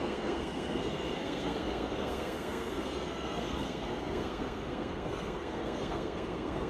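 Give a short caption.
A New York City Subway R211T train pulling into an underground station, with wheels rumbling and squealing thinly on the rails.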